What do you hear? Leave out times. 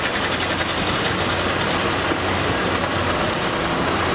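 Steady, loud din of a heavy tracked excavator's diesel engine and hydraulics working in a rock excavation.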